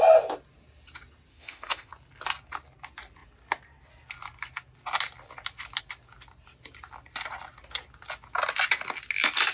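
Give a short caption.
Cardboard and plastic packaging handled by hand: scattered clicks, taps and rustles as small boxes and blister packs are turned over and opened.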